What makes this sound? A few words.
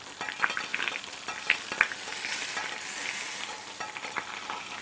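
boiling broth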